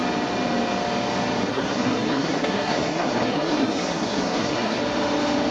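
A 1971 Mattison 20 x 72 heavy-duty hydraulic reciprocating surface grinder running: a loud, steady machine hum with several held tones.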